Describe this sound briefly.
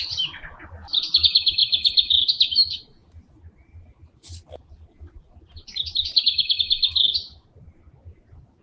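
A songbird singing.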